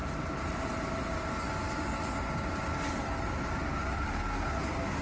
Soundscapes > Urban
Where: Hervanta keskus What: Sound of a bus door closing Where: At a bus stop in the evening in a calm weather Method: Iphone 15 pro max voice recorder Purpose: Binary classification of sounds in an audio clip